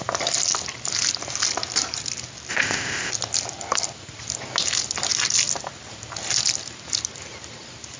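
Fingers mixing and squeezing oily, curry-soaked biryani rice on a steel plate: soft, wet squishing and rustling that comes and goes, with one sharp click about two and a half seconds in.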